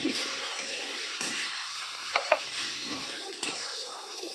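Rice stir-fry being stirred and tossed with a metal spatula in a hot frying pan, sizzling steadily, with scraping as it is turned. About two and a half seconds in, the spatula gives two quick, ringing metal clinks against the pan.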